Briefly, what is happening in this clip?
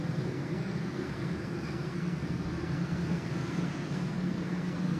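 A steady low rumbling hum with no breaks or separate events.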